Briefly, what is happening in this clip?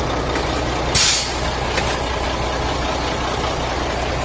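Heavy truck engine idling steadily.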